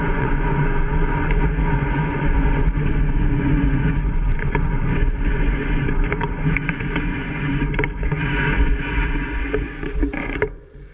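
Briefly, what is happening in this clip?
Steady rumble of wind and road noise on a bicycle-mounted action camera while riding.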